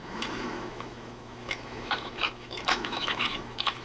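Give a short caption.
Scattered small plastic clicks and taps as batteries are pressed into the battery compartment of a bed-shaker alarm's base unit.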